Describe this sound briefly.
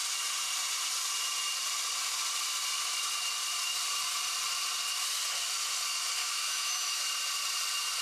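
Maunsell U class 2-6-0 steam locomotive hissing steadily as it comes to a stand.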